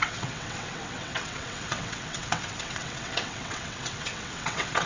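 Slices of SPAM frying with a faint steady sizzle in a nonstick skillet, broken by scattered, irregular clicks of a metal fork against the pan as the slices are turned over.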